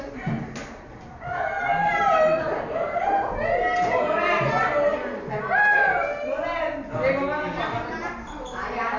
Via S. Serafino da Montegranaro, Ascoli Piceno AP, Italia - Indiana Tones -CECI 3A
Soundscape Project at school. In classroom. Ambient. Edirol R-09HR